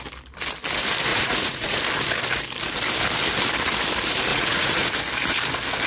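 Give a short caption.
A thin clear plastic bag packed with plastic doll accessories crinkles and rustles as hands squeeze, open and empty it.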